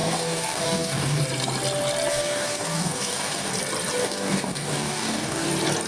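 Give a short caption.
Faucet running in a steady stream into a stainless-steel sink, splashing onto water pooled over the drain as the basin fills for an overflow leak test.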